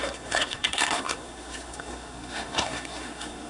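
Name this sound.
cardboard box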